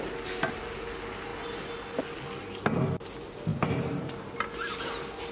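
Scallion flatbread sizzling on a hot griddle pan, a steady frying hiss with a faint steady hum under it. A few sharp knocks and clatters of utensils on the pan come through, the loudest about three and four seconds in.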